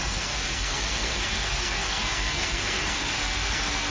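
Steady frying hiss from a stainless steel pan as soaked freekeh is poured onto sautéing onions, chicken gizzards and livers.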